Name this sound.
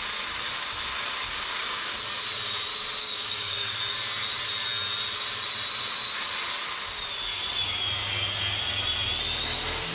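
angle grinder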